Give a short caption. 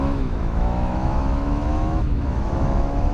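Motorcycle engine pulling under way while riding.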